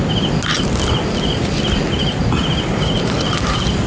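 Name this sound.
cricket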